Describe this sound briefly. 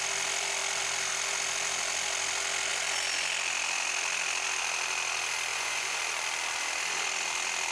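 DeWalt cordless reciprocating saw fitted with a Milwaukee Torch blade, cutting into the plastic case of a DeWalt 20V battery.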